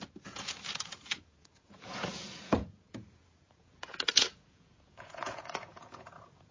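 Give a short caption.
Hands packing an order: small plastic crates, drawers and packing items being handled, making scattered clicks, knocks and rustles.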